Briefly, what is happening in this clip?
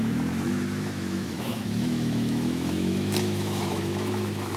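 Hummer H3 engine revving up and easing off as it crawls over a rough off-road trail, with tyres working over loose rock.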